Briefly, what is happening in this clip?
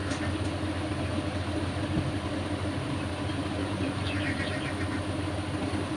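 Steady low mechanical hum over a background of noise.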